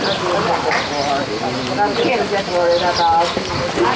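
A horse's hoofbeats on sand arena footing as it is ridden, with sharper knocks about one and two seconds in. A person's voice sounds in the background in the second half.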